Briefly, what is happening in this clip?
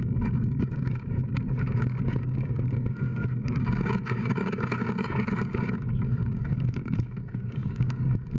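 Mountain bike riding fast over a dirt singletrack, heard through a mounted action camera.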